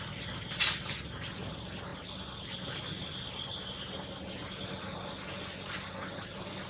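Insects droning steadily in high-pitched bands, with a few brief sharp crackles over them, the loudest about half a second in.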